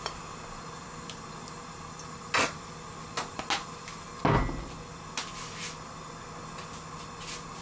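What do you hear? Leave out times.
Scattered kitchen knocks and clicks from a pot and utensils being handled on a glass cooktop.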